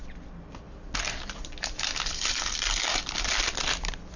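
Foil wrapper of a Bowman Draft jumbo pack of trading cards being torn open and crinkled. It starts about a second in with a sudden loud crackle of the foil that goes on for about three seconds.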